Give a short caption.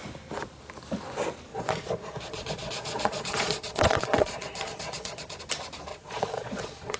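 Felt-tip markers scratching across paper in many short colouring strokes.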